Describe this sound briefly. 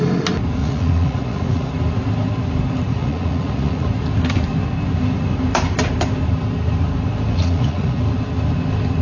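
Eggs and ham frying in a pan on a gas stove: a continuous sizzle over a low rumble.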